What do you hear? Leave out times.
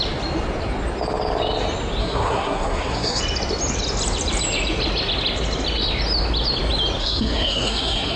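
Forest birdsong: several songbirds singing and chirping in overlapping phrases of quick chirps and trills, coming and going throughout.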